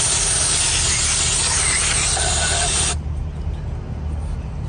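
Aerosol spray can with a straw nozzle hissing in one continuous spray, cutting off sharply about three seconds in.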